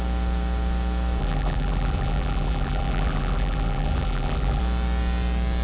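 Steady electrical mains hum with a stack of even overtones, constant in pitch and level.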